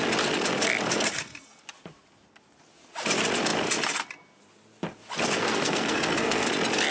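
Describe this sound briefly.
Poulan Pro PP4218A 42cc two-stroke chainsaw being started.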